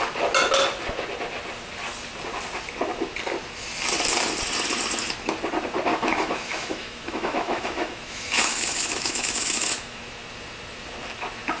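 A wine glass set down on a tiled tabletop with a few sharp clinks about half a second in. Then come two hissing slurps, each about a second and a half long, as air is drawn through a mouthful of red wine to aerate it while tasting.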